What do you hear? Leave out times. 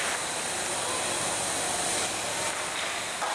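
Arena sound of an ice hockey game: a steady noisy wash of skates and sticks on the ice, with a few faint shouts.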